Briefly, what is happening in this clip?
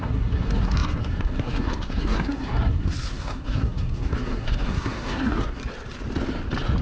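Pivot Firebird 29 mountain bike riding down a rocky dirt trail: tyres rolling over loose dirt and stones with a steady run of knocks and rattles from the bike, under heavy wind rumble on the microphone.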